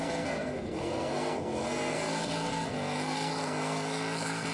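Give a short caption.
Modified pulling tractor's engine at full throttle while dragging a weight-transfer sled. It revs up hard at launch.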